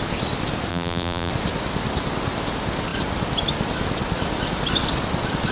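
Small garden birds giving short, faint, high chirps: a couple near the start, then a quick run of them through the second half.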